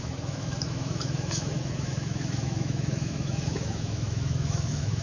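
A steady low engine hum, with a few faint clicks and a brief hiss near the end.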